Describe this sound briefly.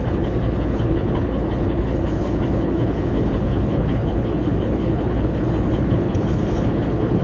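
Motorhome cab at road speed: steady engine and tyre noise heard from inside the cab.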